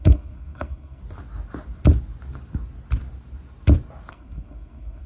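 Stylus tip tapping on a tablet's glass screen: a few sharp, separate clicks a second or two apart as tools and a colour are picked.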